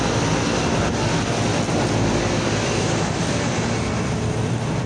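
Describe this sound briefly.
Rooftop air-cooled condensing units running.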